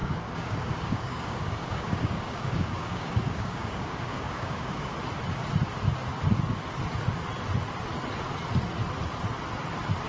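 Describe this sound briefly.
Wind buffeting a camcorder microphone: a low, uneven rumble over a steady hiss.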